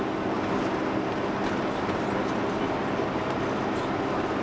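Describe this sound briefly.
Steady engine hum and road noise of a car driving at an even speed.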